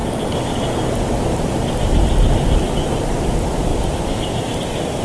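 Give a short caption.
Steady outdoor hiss from a nest-cam microphone.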